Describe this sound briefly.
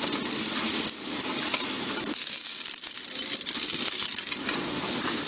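Aerosol spray-paint can hissing in long passes with short breaks between them, and the can's mixing ball rattling.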